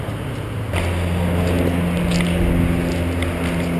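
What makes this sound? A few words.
engine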